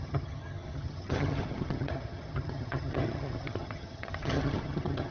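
Aerial firework shells bursting: an irregular string of sharp booms, each trailing off in an echo, with quicker small cracks near the end.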